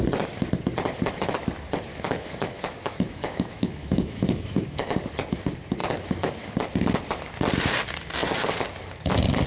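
Fireworks going off in quick succession: a rapid string of sharp bangs, several a second, giving way after about seven seconds to denser crackling.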